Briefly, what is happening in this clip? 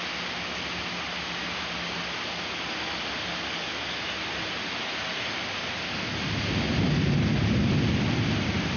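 Heavy rain falling steadily, a continuous hiss.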